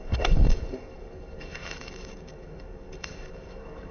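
A golf iron swung down and striking a ball off an artificial turf hitting mat: one sharp click of impact with a dull thud about half a second in.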